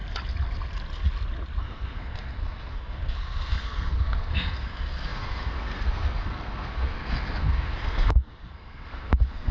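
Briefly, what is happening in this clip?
Rushing whitewater around a kayak, heard through a GoPro, with a heavy low rumble and scattered knocks.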